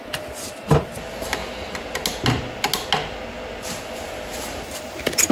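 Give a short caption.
Scattered small clicks and taps from handling a small LED puck lamp and pressing it onto the front of a wooden chest.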